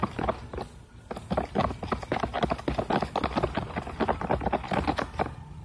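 A pencil stirring Elmer's glue and powder for slime in a small container, knocking against its sides in quick, irregular clicks and taps that start suddenly and ease off near the end.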